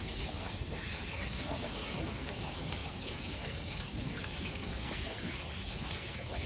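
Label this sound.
insects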